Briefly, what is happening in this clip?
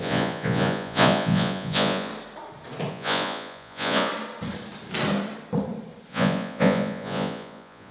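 Filling knife scraping and spreading undercoat plaster over a ceiling: repeated sweeps of the blade with many short taps and knocks as it is worked into the holes.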